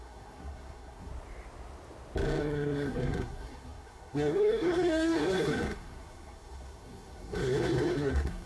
Creaking tree 1 internal and external, Vogelsang, Zehdenick, Germany - Creaking tree 1 internal and external sounds mixed
There is also a lovely deep bass from wind blowing through the upper branches and leaves even when it is not creaking.
The contact mics are simple self made piezos, but using TritonAudio BigAmp Piezo pre-amplifiers, which are very effective. They reveal bass frequencies that previously I had no idea were there.